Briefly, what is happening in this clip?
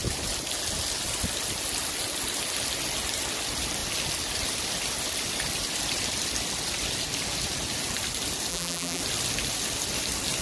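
Heavy rain hissing steadily on pavement, with runoff water splashing down into a street storm drain grate.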